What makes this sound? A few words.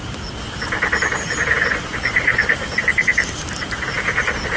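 frog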